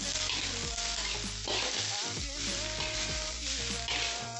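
Metal spatula scraping and knocking against a stainless steel wok while sliced vegetables sizzle as they are stir-fried, with a few sharper clanks.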